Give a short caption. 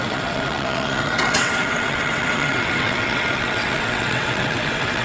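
Metal lathe running, its spindle spinning a steel shaft: a steady machine hum with a high whine, broken by a few short sharp clicks.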